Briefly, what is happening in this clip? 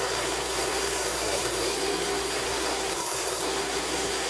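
A 6-inch bench grinder runs steadily with a constant motor hum. A bit key blank is pressed against the grinding wheel in short grinding spells.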